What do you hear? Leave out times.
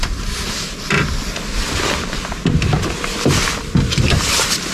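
Footsteps and knocks on the deck of an aluminum fishing boat, a few separate thuds over a low wind rumble on the microphone.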